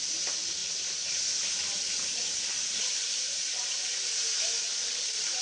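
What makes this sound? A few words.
spoon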